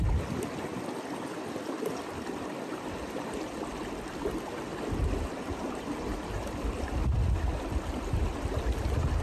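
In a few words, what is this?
stream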